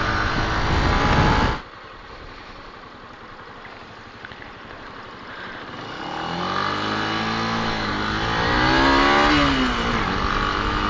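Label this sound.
motorcycle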